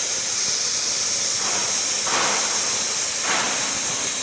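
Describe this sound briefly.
Handheld plasma cutter cutting through steel plate: a steady hiss from the arc and air jet, with irregular crackling as the cut goes through the metal.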